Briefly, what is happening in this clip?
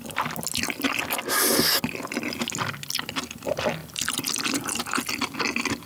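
Close-miked eating sounds of black-bean-sauce noodles (jjajangmyeon): several loud slurps spread through, with wet chewing and mouth clicks in between.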